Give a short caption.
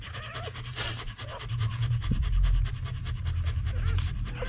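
Mother dog panting steadily while her newborn puppies nurse.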